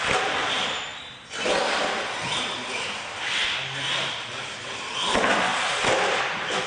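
Radio-controlled monster truck driving and jumping ramps on a concrete floor: a continuous whir of its drivetrain and tyres, with a few sharp knocks as it hits and lands off the ramps.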